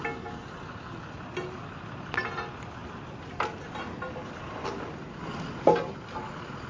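Diesel engine of an Escorts TRX 2319 pick-and-carry crane running steadily, with a string of sharp clanks over it, the loudest about five and a half seconds in.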